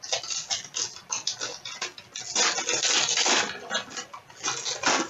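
A trading-card pack being opened by hand: the wrapper crinkling and tearing in short, irregular bursts, loudest around the middle and again near the end, as the cards are worked out.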